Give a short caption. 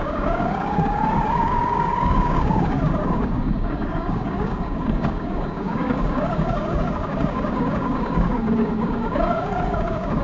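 Large RC car's motor and drivetrain whining, the pitch rising and falling again and again as the throttle changes, over a steady low rumble of the tyres running through snow.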